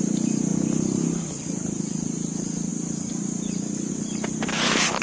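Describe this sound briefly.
Outdoor riverside ambience.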